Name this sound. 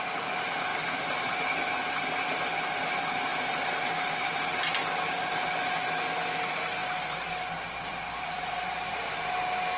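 milling machine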